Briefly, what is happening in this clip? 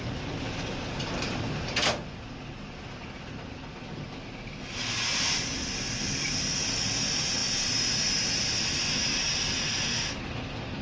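Narrow-gauge train running, a steady rumble of wheels and engine heard from on board.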